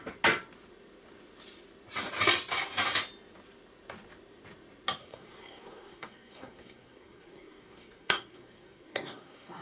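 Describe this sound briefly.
Spoon clinking and scraping against a bowl while stirring boiled potatoes with grated onion, salt and pepper.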